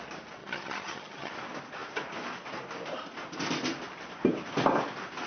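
Scattered light knocks and scraping as a heavy antique engine hanging from an engine hoist is handled and set on a cart, with two sharper knocks about four and four and a half seconds in.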